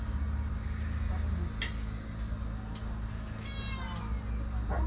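A single short, high, falling animal call about four seconds in, over a steady low rumble, with a few faint clicks before it.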